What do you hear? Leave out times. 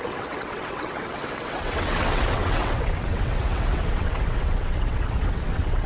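A steady rushing noise.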